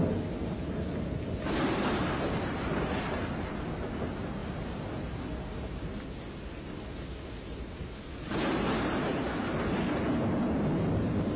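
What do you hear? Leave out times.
Loud, steady rush of storm wind and heavy rain from a tornado-producing thunderstorm.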